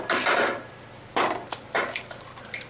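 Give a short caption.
An egg being tapped against the rim of a bowl and cracked open.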